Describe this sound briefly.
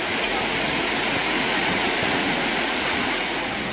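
Sea surf breaking on a sandy beach: a steady rush of large waves.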